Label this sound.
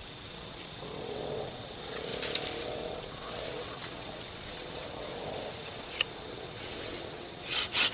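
hand saw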